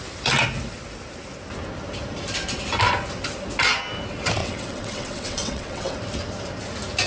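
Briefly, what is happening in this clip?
Metal kitchenware clanking as a wok and ladle are handled: a few sharp separate clanks.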